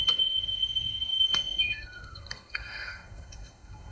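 Piezo buzzer driven by a sine-wave generator, sounding a steady high tone of about 3 kHz near its resonant frequency, then cutting off a little under two seconds in. A few faint, brief, lower tones follow, stepping down in pitch as the generator frequency is turned down.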